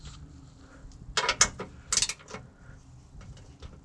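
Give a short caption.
Hand ratchet wrench clicking in several short runs as it works the bolts of an old spare-tire mount loose.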